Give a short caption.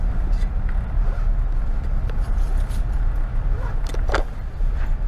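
Running noise of a double-decker bus heard inside its upper deck while driving: a steady low engine and road hum, with a few short sharp clicks or rattles from the bodywork.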